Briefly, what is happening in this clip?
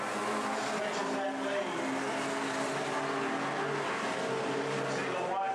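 Several junior sedan speedway cars' four-cylinder engines running flat out around a dirt track, pitches rising and falling as the cars power through the turns and down the straights.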